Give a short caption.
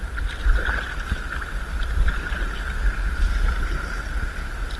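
River water rushing and splashing around an inflatable kayak as it is paddled, with a few louder splashes from paddle strokes and a low rumble of wind on the microphone.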